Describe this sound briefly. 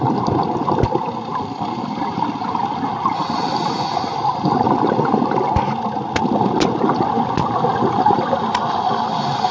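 Scuba diver breathing through a regulator underwater.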